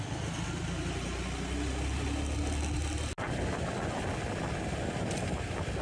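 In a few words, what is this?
vehicle engine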